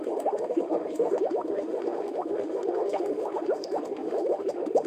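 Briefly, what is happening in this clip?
Aquarium air bubbles streaming up through water: a steady, dense bubbling made of many small pops, low in pitch.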